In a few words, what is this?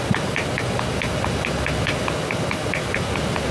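patting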